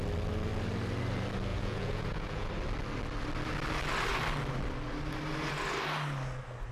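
Car engines running hard under throttle, with two loud pass-bys about three and a half and five and a half seconds in, then a short click near the end.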